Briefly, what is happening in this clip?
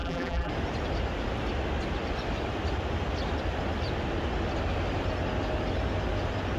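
Steady low rumble of distant traffic, with faint, short high bird chirps scattered throughout.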